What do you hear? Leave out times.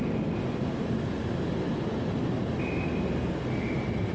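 Freight train of container wagons rolling through a station: a steady low rumble of wheels on rail, with short high wheel squeals several times in the latter part.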